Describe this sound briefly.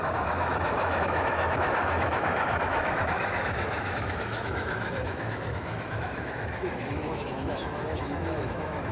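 Hornby P2 OO-gauge model steam locomotive and its coaches running along layout track.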